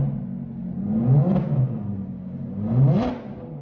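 Straight-piped Ferrari F430's 4.3-litre V8, revved twice from idle while stationary. The pitch climbs sharply and falls back once about a second in and again near three seconds.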